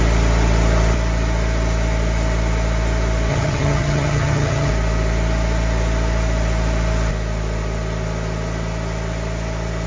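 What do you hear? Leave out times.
1993 Mazda Miata's 1.6-litre four-cylinder engine running at low revs as the car creeps up onto ramps.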